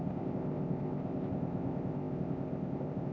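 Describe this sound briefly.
Inside a 2012 Gillig hybrid bus cruising at highway speed: the Cummins ISB6.7 diesel and Allison hybrid drive run with steady road and tyre noise.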